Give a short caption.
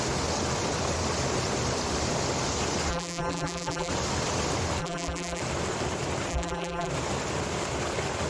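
Stream water rushing and splashing over rocks and ice, a steady, unbroken rush.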